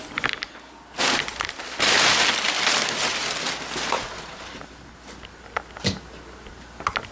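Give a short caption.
Camera handling noise: a scatter of sharp clicks and knocks.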